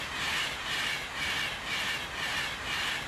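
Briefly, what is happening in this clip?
A passenger train passing close by at speed.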